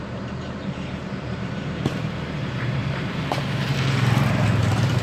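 Crane truck's engine running steadily to drive its knuckle-boom crane, growing louder in the second half. Two sharp clicks stand out, about two and three and a half seconds in.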